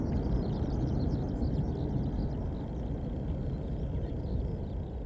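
Airbus A321's IAE V2500 jet engines rumbling as the airliner climbs away after takeoff, the sound slowly fading as it recedes.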